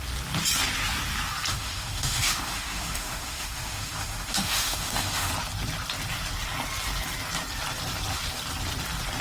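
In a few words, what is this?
frying food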